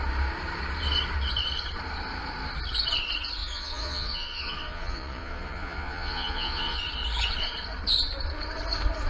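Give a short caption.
Go-kart running hard on an indoor track, its engine note rising and falling with the throttle over a low rumble.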